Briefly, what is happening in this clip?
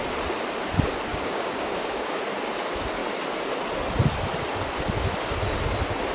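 Steady outdoor rushing noise, with long grass brushing close to the microphone and irregular low buffets of wind on it.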